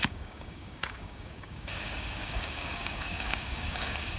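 Knife prying the charred, crusty skin off a fire-roasted breadfruit: one sharp crack about a quarter second in, then faint crackles and small ticks over a steady hiss.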